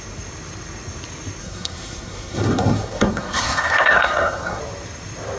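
Cookware clinking against a glass serving dish, a few clinks and a sharp knock around three seconds in, then a short wet slither as chicken and vegetables in thick gravy are tipped into the dish.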